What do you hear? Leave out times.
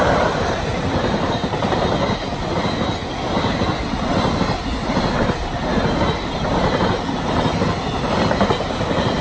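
Freight train passing through a level crossing at speed.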